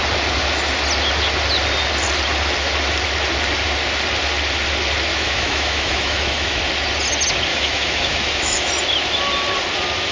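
Steady rushing of a shallow, stony river, with a few faint bird chirps now and then.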